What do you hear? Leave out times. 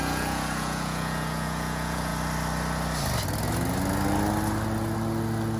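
Zero-turn riding mower's engine running under way.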